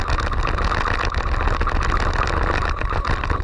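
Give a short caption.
Engine of a motorised outrigger fishing boat running steadily under way, with wind and water rushing past the hull.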